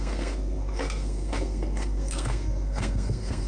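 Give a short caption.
Biting into and chewing an original Oreo cookie: scattered crisp clicks of the wafer.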